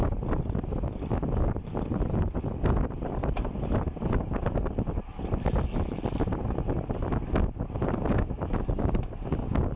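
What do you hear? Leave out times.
Wind buffeting the microphone of a bicycle-mounted camera riding at about 30–35 km/h, a loud, steady low rush.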